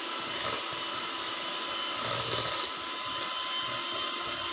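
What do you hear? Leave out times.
Electric hand mixer running, its beaters whirring through a liquid mix of eggs, sugar and lemon juice in a stainless steel pot.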